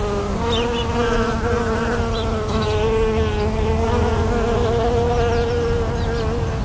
Kirchmöser Ost - bees collecting from Rucola / rocket blossoms
Garden, Kirchmöser, rocket (Rucola) all over the ground, bees are collecting nectar from the blossoms
(Sony PCM D50)
Brandenburg, Deutschland, 21 August 2022, 08:55